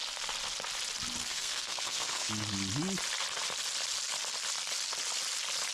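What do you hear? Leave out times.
Fish frying in a pan of hot oil and lard: a steady, dense sizzle dotted with small crackling pops.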